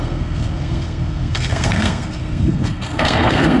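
A tall stacked sheet-metal dryer unit being slid off the back of a flatbed truck: a few knocks about halfway through, then a loud scraping crash near the end as it comes down upright on the pavement. A truck engine runs with a low rumble underneath.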